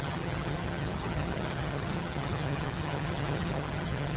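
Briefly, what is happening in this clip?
River water flowing past the bank.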